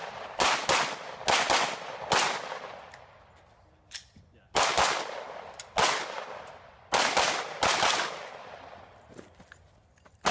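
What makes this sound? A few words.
handgun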